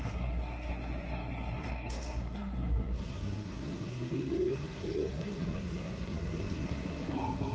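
Keikyu 1000 series train with Toshiba permanent-magnet synchronous traction motors, heard from inside the car: a steady low running rumble, then from about three seconds in the inverter and motor whine rises in pitch in several climbing tones as the train accelerates.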